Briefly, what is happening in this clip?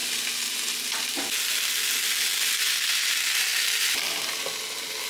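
Broccoli, potatoes and ground beef sizzling as they saute in hot coconut oil in a nonstick frying pan.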